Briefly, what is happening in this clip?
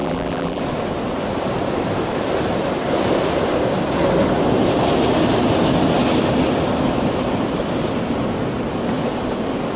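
Ocean surf washing steadily onto a beach.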